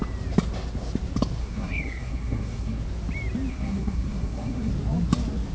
Wachendorf, Tennisplatz, Bussard
05.07.2008, 15:00
auf dem weg zur bruder-klaus kapelle.